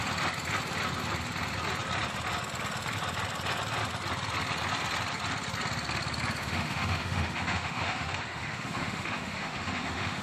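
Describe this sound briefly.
A small engine running steadily, with no pauses, on site machinery during a concrete pour.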